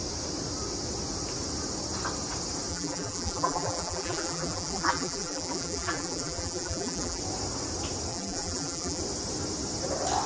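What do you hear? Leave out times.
A steady high-pitched chirring drone.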